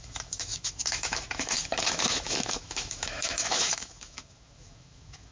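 Thin clear plastic zip-top bag crinkling and rustling as hands handle it with a coin inside, in quick irregular crackles that stop about three and a half seconds in.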